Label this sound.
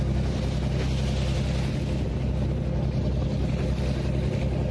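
boat engine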